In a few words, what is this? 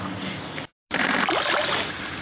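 water splashing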